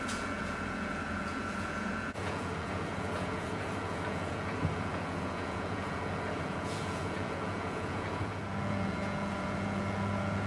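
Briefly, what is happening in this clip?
Steady hum of bakery kitchen machinery, its tone shifting a few times, with a few sharp knocks and clatters from work at the steel benches.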